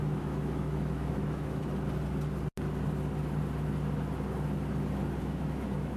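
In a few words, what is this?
machine hum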